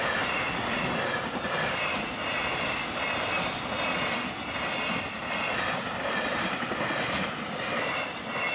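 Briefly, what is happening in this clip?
Long JR Freight container train passing close at speed: a loud rush of wheels and wagons with a regular clatter of wheels over rail joints.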